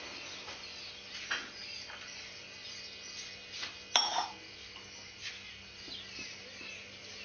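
A few metal clinks and knocks from a steel tumbler and a small steel saucepan as milk is poured into boiling tea on a gas stove, the loudest clink about four seconds in, over a low steady background.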